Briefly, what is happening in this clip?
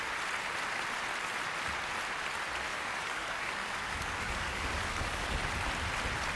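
A concert-hall audience applauding steadily after an orchestral performance, many hands clapping at once.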